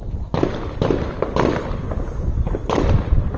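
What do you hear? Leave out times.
New Year's Eve fireworks going off: a string of sharp bangs over a low rumble.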